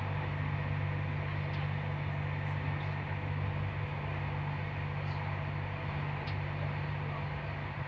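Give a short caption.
Running noise inside a Corail passenger coach travelling at speed.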